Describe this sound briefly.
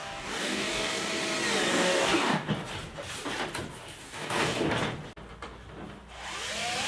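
Power drill driving screws into plywood deck panels.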